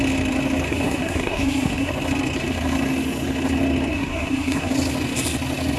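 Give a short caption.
Small wood lathe running at a steady speed, its motor giving an even hum with a steady higher whine and no change in speed.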